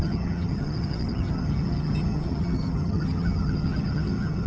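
Outdoor evening ambience: a steady, rapidly pulsing high insect buzz, short warbling bird calls from about three seconds in, and a low wind rumble on the microphone. No drone motors are running.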